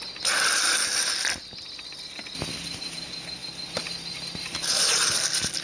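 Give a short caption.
Liquid agar nutrient medium squirted from a large plastic syringe into small plastic pots.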